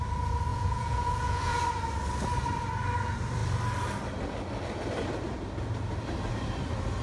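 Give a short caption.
Canadian Pacific freight train passing.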